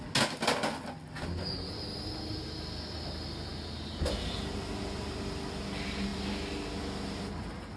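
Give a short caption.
Rotary-plate garbage truck packer cycling.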